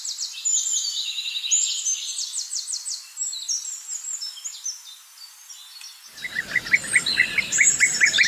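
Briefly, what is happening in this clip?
Small birds chirping and singing in quick high phrases.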